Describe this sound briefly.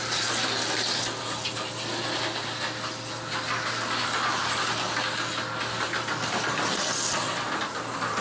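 HO scale Tyco slot car with a 440x2 chassis running laps on plastic track.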